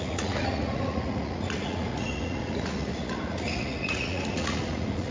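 Badminton rally: rackets hitting the shuttlecock in sharp cracks about every second and a half, with short squeaks of court shoes on the hall floor between the hits, over a steady low hum.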